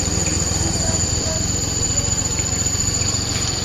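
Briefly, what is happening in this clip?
A motorcycle engine running as the bike rides away uphill, its low, even putter fading. Insects buzz steadily in two high tones throughout.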